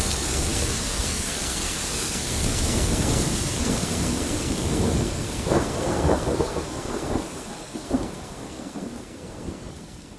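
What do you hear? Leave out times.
Thunderstorm.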